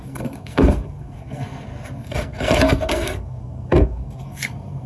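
Rough-sawn lumber being set down on a wooden stand: two sharp knocks of wood on wood about three seconds apart, with a short scraping slide of wood on wood between them.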